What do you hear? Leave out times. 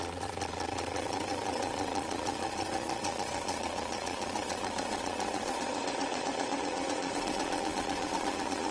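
Swiss Elna Supermatic sewing machine running at a steady speed, straight-stitching through vegetable-tan leather with a fast, even rhythm of needle strokes.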